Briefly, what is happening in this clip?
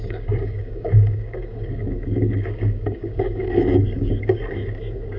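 Small committee boat moving through choppy water: water slapping and splashing against the hull in irregular surges over a steady low engine hum, with wind on the microphone.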